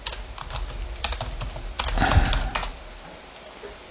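Typing on a computer keyboard: a run of light key clicks that stops about three seconds in.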